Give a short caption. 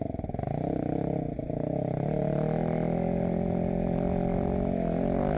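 Motocross bike engine heard from on board, revving up and falling back again and again as the rider accelerates, shifts and eases off around the dirt track.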